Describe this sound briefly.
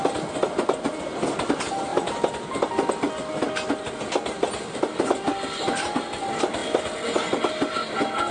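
Passenger train passing close by, led by a steam locomotive dressed as Thomas the Tank Engine.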